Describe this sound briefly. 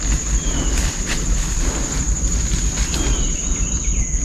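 A steady, high-pitched drone of insects singing in summer woods. Over it comes the soft rustling of brush and footsteps as someone pushes through undergrowth.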